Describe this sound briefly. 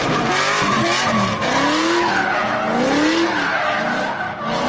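Drift car sliding with its tyres screeching.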